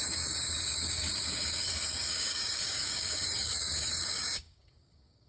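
Aerosol can of brake parts cleaner spraying in one continuous loud hiss onto the engine's timing cover to clean the gasket surface. It cuts off abruptly about four seconds in.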